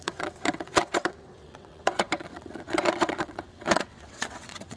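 Irregular clicks, knocks and rubbing of hard plastic as a leg of a large Mattel Super Colossal Carnotaurus toy figure is handled and pushed onto its hip joint.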